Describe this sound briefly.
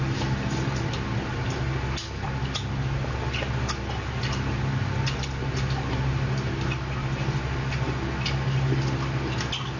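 Close-up mukbang eating sounds: wet lip smacks, sucking and chewing clicks from two people eating saucy octopus adobo with their fingers. Beneath them runs a steady low hum.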